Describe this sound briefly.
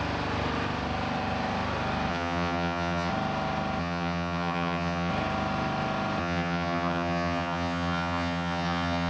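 Heavy-haul truck's diesel engine running steadily at low revs as the rig crawls along with an oversized load.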